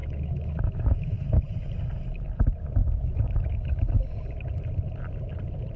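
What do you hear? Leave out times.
Underwater ambience heard through a dive camera.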